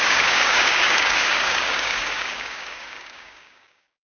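Audience applauding, fading out over the last couple of seconds into silence.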